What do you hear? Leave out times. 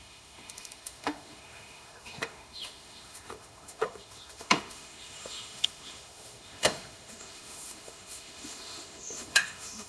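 Long socket ratchet clicking.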